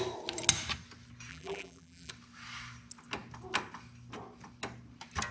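Irregular metallic clicks and taps of a wrench working a nut onto the brake pedal's pivot bolt.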